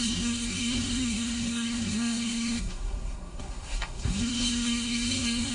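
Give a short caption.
A mobile phone vibrating for an incoming call.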